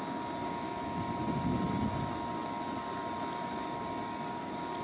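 Steady rushing wind noise with a low rumble from the storm, swelling slightly about two seconds in, over a faint steady hum.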